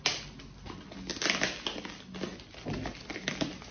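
Packaging rustling and crinkling as a small product box is handled and pried at to get it open, with a sharp tap shortly after the start and another near the end.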